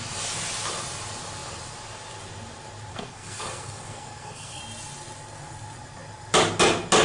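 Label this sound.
cooking pot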